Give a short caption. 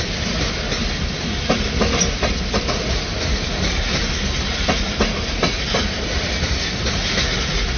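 Freight train tank cars rolling past, steel wheels clacking over the rails with a steady low rumble and frequent sharp clicks.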